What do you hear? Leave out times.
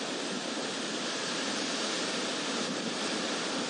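Ocean surf breaking on a sandy shore in a steady, unbroken wash of noise, with wind blowing over it.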